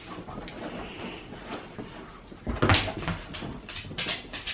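Pit bulls moving about on a fabric couch and blanket while one chews a rubber ball toy: rustling, a heavy thump about three seconds in, and a quick run of sharp clicks near the end.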